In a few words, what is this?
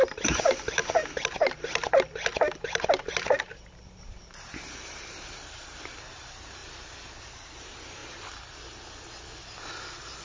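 garden sprayer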